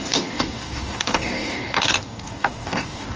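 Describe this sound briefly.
Wire coat hanger being fished down between a car door's window glass and the rubber weather stripping: scattered sharp metallic clicks and scrapes.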